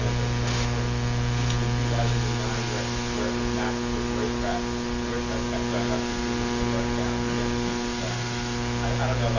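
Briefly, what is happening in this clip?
Steady electrical mains hum with its evenly spaced overtones, with a faint, distant voice of an audience member asking a question away from the microphone.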